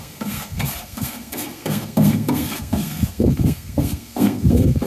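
Paintbrush bristles stroking back and forth over a vinyl stencil and masking tape on a truck's cab door, a run of irregular brushing rubs, some heavier than others.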